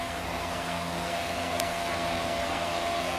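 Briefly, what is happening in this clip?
Steady engine drone with a constant hiss, its pitches holding nearly level throughout.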